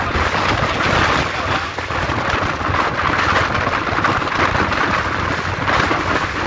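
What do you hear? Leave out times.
Passenger train running along the track, heard from an open carriage window: a steady loud rumble and clatter of wheels on the rails, with air rushing past.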